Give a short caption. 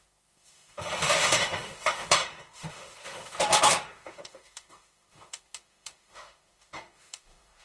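Someone climbing down through a wooden floor hatch: scattered knocks and scuffs.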